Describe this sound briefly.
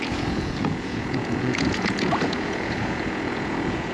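Water lapping and splashing against a plastic kayak hull.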